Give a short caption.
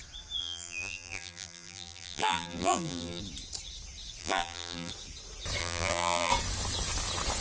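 A dog barking.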